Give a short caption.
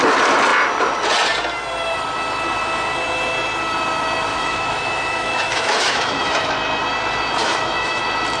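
Truck-mounted crane running with a steady whine from its power unit, while its hydraulic grapple drops and crushes scrap wood.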